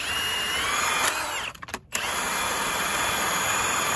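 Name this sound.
power tool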